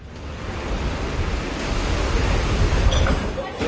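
A steady rushing noise of wind and rough sea, heaviest at the low end and slowly building, dipping just before the end.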